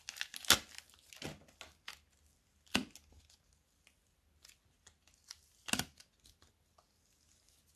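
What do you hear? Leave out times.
Soft modelling clay being stretched and pulled apart by hand, with small crackling, tearing sounds.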